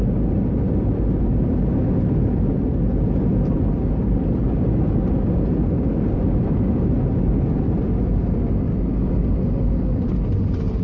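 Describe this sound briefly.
Cabin noise of an Airbus A321neo on its landing roll.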